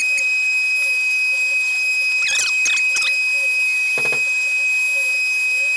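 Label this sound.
CNC router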